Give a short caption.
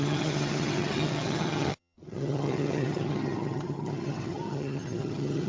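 A motor vehicle engine running with a steady, low hum.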